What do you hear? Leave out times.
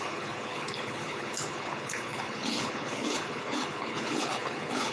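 Close-up chewing of a mouthful of egg frittata.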